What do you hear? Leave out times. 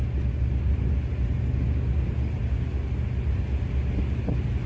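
The Garinko-go III icebreaker's engine and drive droning in a steady low rumble as the boat pushes slowly through drift ice.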